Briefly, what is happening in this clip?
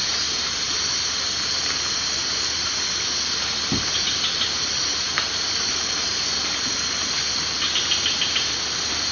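Night rainforest insect chorus: a steady high-pitched buzzing.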